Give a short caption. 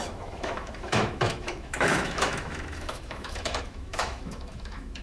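Objects being handled in a wooden cabinet: irregular knocks, clicks and scrapes as things are lifted out, set down and the cabinet doors are moved.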